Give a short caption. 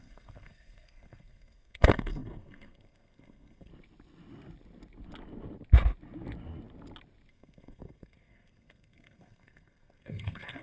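Underwater water noise heard through a camera's dive housing as a spearfisher swims: swells of sloshing and bubbling.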